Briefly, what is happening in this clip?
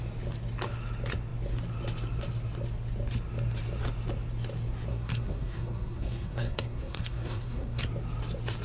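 Trading cards flipped one by one through a hand-held stack: light, irregular clicks and slides of card stock, over a steady low hum.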